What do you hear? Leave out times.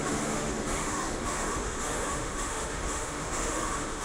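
Small scooter engine running steadily while riding at speed, mixed with heavy wind and road noise.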